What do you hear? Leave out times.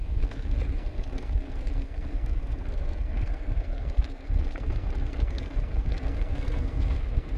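Wind buffeting the microphone of a mountain bike rolling fast over bare sandstone slickrock, with tyre noise on the rock and scattered clicks and rattles from the bike.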